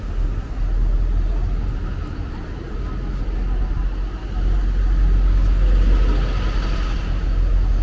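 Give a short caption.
Street traffic noise.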